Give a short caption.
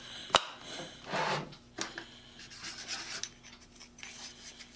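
Cotton swab scrubbing small parts in a plastic tray, a scratchy rubbing broken by occasional knocks and clicks as the parts and tray are handled.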